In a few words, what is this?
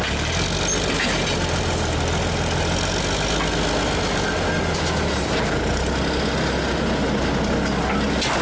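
garbage truck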